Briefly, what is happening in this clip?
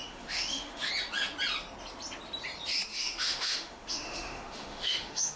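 Caged red-billed leiothrix (Chinese nightingales) calling.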